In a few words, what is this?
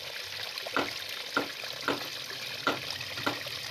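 boiling water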